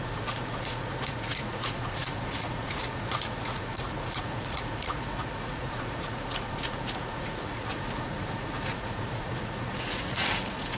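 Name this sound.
sculpting tool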